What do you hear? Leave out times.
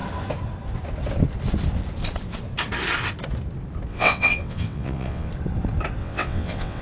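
Forklift running and moving.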